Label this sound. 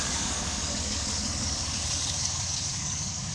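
diesel locomotive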